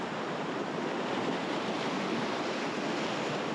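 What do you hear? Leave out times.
Ocean surf washing over and around shoreline rocks: a steady rush of breaking, foaming water.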